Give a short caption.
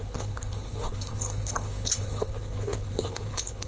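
Close-miked chewing of a mouthful of food, with scattered small clicks and snaps as a petai (stink bean) pod is split open by hand. A steady low hum runs underneath.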